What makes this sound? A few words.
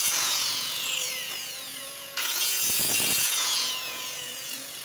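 cutter machine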